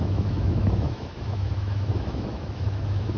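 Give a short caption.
Motor cruise boat running at speed, with wind buffeting the microphone over the rush of churning wake water and a low rumble underneath.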